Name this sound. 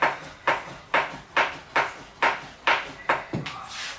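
rolling pin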